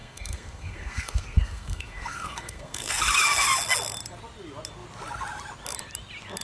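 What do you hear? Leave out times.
Spinning reel being worked by hand, a mechanical ratcheting clicking, with a few short hissing bursts and low thumps of handling noise on the microphone.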